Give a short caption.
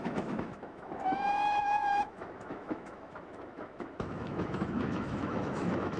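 Great Western Railway steam locomotive hauling a passenger train.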